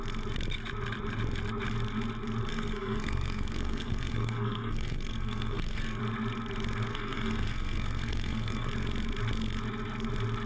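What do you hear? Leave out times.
Wind buffeting a handlebar-mounted camera's microphone on a moving bicycle: a loud, unbroken, fluttering rumble with steady road noise beneath it.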